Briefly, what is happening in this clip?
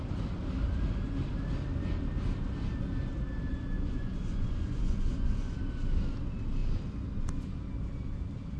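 Bucur V2A-T tram in motion, heard from inside the passenger saloon: a steady rumble of wheels on rails.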